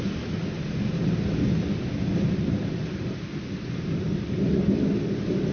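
Rain falling during a thunderstorm under a low rumble of thunder that rises and falls, loudest about four and a half seconds in.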